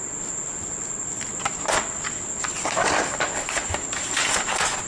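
Hand and pen handling a paper drawing sheet on a desk: a sharp tap about two seconds in, then short bursts of paper rustling and brushing. A faint steady high-pitched whine runs underneath.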